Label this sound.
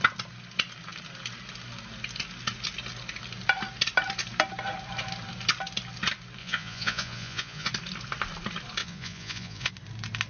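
frying food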